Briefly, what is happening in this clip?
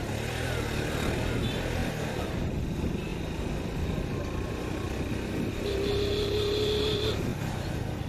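Motorcycle engine running as the bike rides along, heard from the saddle.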